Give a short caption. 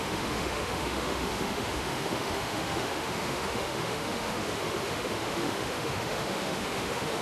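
Shallow creek water flowing steadily over a sandy, stony bed, an even rush of running water.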